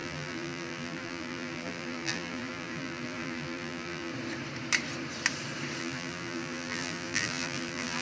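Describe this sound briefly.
Metal spoon stirring a pan of simmering broth, with sharp clicks and scrapes of the spoon against the pan over a steady bubbling hiss and low hum.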